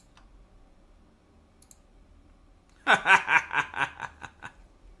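A few faint computer mouse clicks, then about three seconds in a man breaks into a short run of laughter, loud and pulsing, for about a second and a half.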